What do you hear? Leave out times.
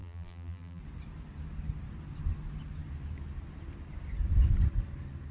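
Birds chirping, many short high calls, over a faint steady low outdoor rumble.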